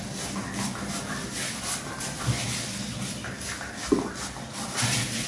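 Hand-pump trigger spray bottle spritzing water onto hair in quick repeated squirts, a few short hisses each second.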